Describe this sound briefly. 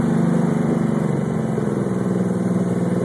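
Golf cart engine running steadily as the cart tows a sled over snow, its pitch rising and falling slightly.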